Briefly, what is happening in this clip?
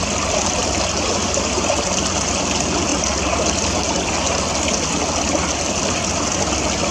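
Steady rushing of a flowing stream running past a concrete bank.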